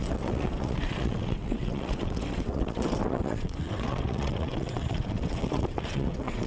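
Wind buffeting an action camera's microphone at downhill mountain-bike speed, over the rumble of knobby tyres on a dirt trail and the bike's steady rattle and knocks.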